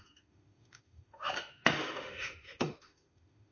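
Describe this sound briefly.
Metal ladle stirring sabudana kheer in a metal saucepan: about six irregular strokes of scraping and clinking against the pan, with wet squelches of the thick milk and tapioca pearls.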